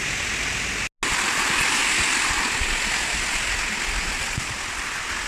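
A stream rushing steadily past a forest path, a continuous watery hiss. The sound cuts out completely for a moment about a second in, then carries on, with a few faint low knocks.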